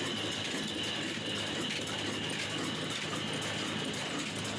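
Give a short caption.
Old 24 HP horizontal diesel engine running steadily under load with its heavy flywheels turning, belt-driving an atta chakki flour mill. Its rapid, even beat runs over a low hum, with a high whine above it.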